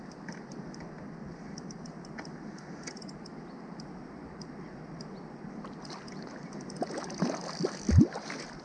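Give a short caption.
Water lapping around an inflatable float tube while a hooked trout is played on a spinning rod.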